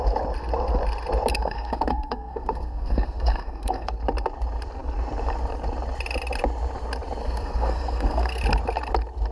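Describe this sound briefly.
Mountain bike ridden along a rough forest dirt trail, heard from a camera mounted on the bike: a steady low rumble of tyres and wind on the microphone, with frequent rattling clicks and knocks as the bike jolts over bumps.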